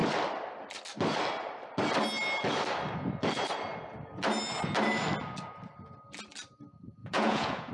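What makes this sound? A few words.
pistol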